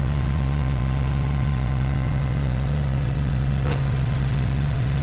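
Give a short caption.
Compact tractor engine running steadily while its backhoe digs and moves soil.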